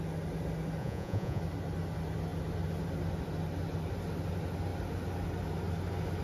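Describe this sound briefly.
Tractor engine running steadily with an even low drone, heard from inside the cab while pulling a grain cart across the field.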